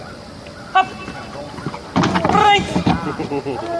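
A dog handler's short, sharp shouted command about a second in, then a louder, longer stretch of voice about two seconds in. This is the command that sends the dog off from heel.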